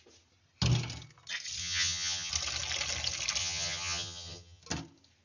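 Tap water running into a steel bowl of bathua leaves in a sink for about three seconds. It starts with a knock about half a second in and fades out before a sharp click near the end.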